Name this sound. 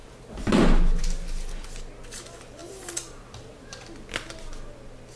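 card handling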